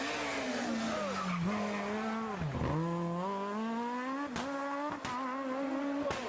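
Rally car engine at high revs through a hairpin. The revs drop steeply about two and a half seconds in as it slows for the bend, then climb steadily as it accelerates out. Several sharp cracks follow, each with a drop in pitch, as it changes up through the gears.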